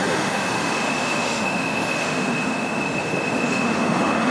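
CP Rail double-stack container freight train rolling around a curve, its cars giving a steady rumble. About half a second in, a thin, steady high-pitched squeal starts from the wheels grinding against the rail on the curve and holds.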